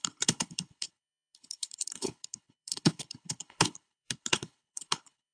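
Typing on a computer keyboard: a faint run of irregular keystrokes, with a short pause about a second in.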